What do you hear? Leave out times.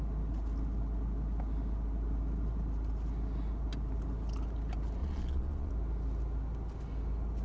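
A person biting and chewing pizza up close, with wet mouth sounds and scattered small clicks, over a steady low hum.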